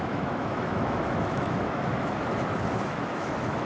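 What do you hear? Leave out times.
Steady rushing noise with no distinct tones as the bulk carrier Algoma Mariner passes close by: the ship and the water along its hull, mixed with wind on the microphone.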